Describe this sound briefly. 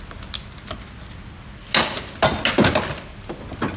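Ratchet wrench clicking in short runs of quick ticks as motorcycle brake disc bolts are tightened in turn, with scattered sharper clicks of metal tools against the bolts and disc.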